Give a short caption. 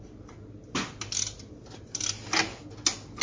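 Metal clicks and clinks of a wrench working the rear chain-adjuster bolt on a 110cc Chinese ATV's axle carrier as it is turned to tighten the drive chain.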